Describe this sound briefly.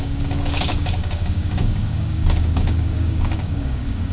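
Alexander Dennis Enviro400 double-decker bus driving along, heard from inside.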